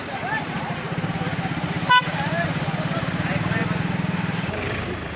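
Traffic sounds: a motor vehicle engine running with a low, even pulse that swells and then fades. Voices talk in the background, and a short horn beep sounds about two seconds in.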